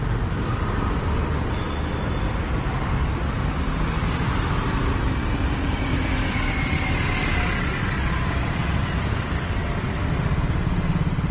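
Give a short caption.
Steady urban road traffic, vehicles running past on the street.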